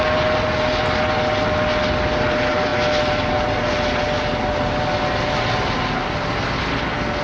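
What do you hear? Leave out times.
Police helicopter overhead.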